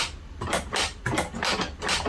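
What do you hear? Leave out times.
Keys of a LEGO Ideas 21327 Typewriter being typed on.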